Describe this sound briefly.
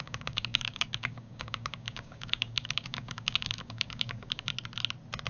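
Fast, continuous typing on a CannonKeys Brutal60 60% mechanical keyboard with an FR4 plate and NovelKeys Dry Yellow linear switches: a dense, even stream of key clacks with a few brief pauses.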